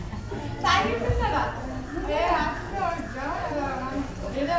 janata plot, Hampi, street life
India, Karnataka, Hampi
Karnataka, India